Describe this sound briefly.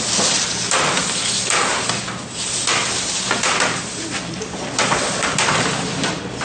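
Irregular sharp knocks and clatter, a dozen or so, with scraping and rustling between them, over a steady low machine hum.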